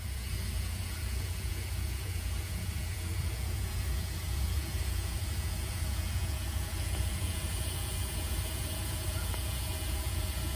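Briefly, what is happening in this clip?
Steady low hum and hiss of the enclosure's background.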